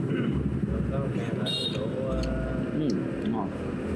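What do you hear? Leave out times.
Steady background noise of an open-air street-food stall.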